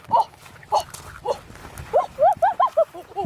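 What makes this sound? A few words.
dog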